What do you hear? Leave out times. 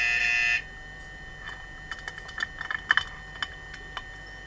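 Underwater hockey play heard through the water: scattered sharp clicks and knocks, typical of sticks striking the puck and pool floor.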